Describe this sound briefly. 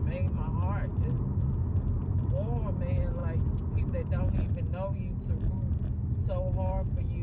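Steady low road and engine rumble inside the cabin of a moving car at highway speed.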